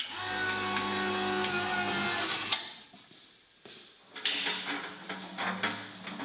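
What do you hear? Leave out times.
A small electric motor whining in runs.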